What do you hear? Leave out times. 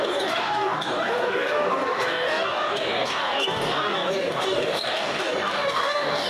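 Basketball bouncing on a gym floor amid indistinct chatter from players and spectators, echoing in a large hall.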